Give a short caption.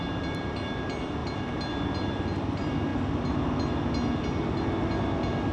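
A railroad crossing signal's WCH mechanical bell ringing rapidly and steadily while the crossing is activated.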